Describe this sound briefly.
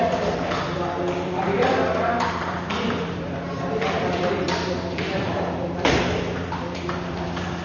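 Table tennis ball being hit back and forth: sharp clicks of the ball off the paddles and bouncing on the table, in irregular runs of rallies.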